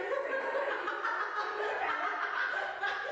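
Women laughing hard and without a break, a loud, shaky, high-pitched laughter.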